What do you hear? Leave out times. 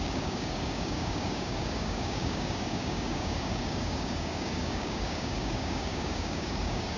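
A waterfall in heavy flow, swollen brown water rushing steadily over wide rock steps.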